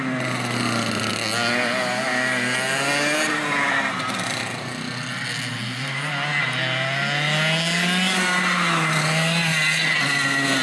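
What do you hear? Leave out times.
Go-kart engines revving up and down as the karts accelerate out of corners and lift off into the next.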